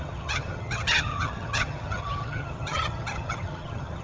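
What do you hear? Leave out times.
Birds calling in the early morning.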